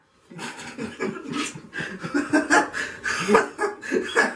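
A man laughing in short, broken bursts, starting about half a second in.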